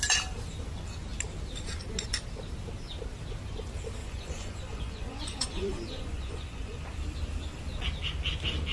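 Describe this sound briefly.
Spoons and cutlery clinking against dishes during a meal.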